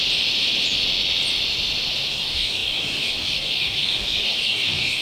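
Steady high-pitched chorus of summer insects, unbroken throughout, with a few faint short chirps above it.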